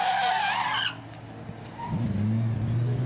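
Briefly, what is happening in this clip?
Racing car engines running hard on a circuit, cars passing one after another.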